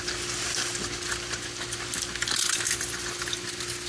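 Raccoons feeding at dishes: faint clicking and crackling, with a brief cluster of clicks about two and a half seconds in, over a steady faint hum.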